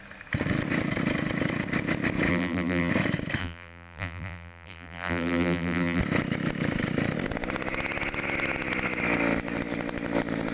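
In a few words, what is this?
brush cutter engine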